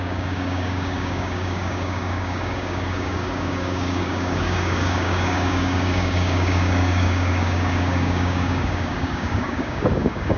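Car driving in slow traffic: a steady low engine and road drone. About nine and a half seconds in, wind starts buffeting the microphone.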